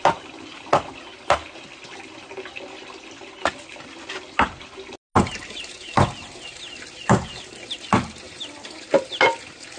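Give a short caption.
Hammering on wooden planks.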